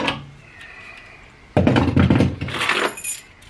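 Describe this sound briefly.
Small metal parts of a gate lock and its screws clicking and clinking as they are handled and fitted against a steel door frame, a quick run of light taps and rattles.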